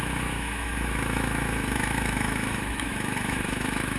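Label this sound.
motorcycle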